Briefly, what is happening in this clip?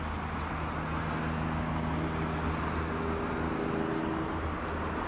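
Steady hum of distant engines over outdoor background noise.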